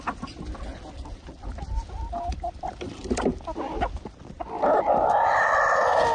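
A flock of backyard hens clucking in short scattered calls as they crowd in to peck at kitchen scraps thrown on the ground. Near the end a louder, noisy sound lasting about two seconds rises over them.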